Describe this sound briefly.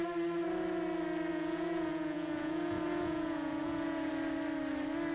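A small FPV quadcopter's electric motors and propellers whine loudly in flight, heard through its onboard camera.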